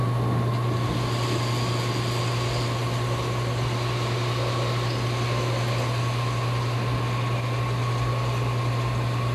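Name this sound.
kinetic sculpture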